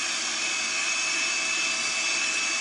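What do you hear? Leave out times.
Light taps and clicks as an egg is cracked into a glass bowl.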